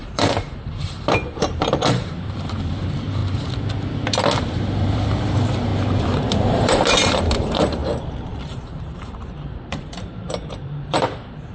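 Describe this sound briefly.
Irregular clicks, knocks and clinks of parts being handled during assembly of a wheeled strimmer.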